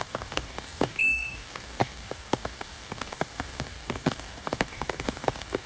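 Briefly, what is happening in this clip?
Steady rain falling.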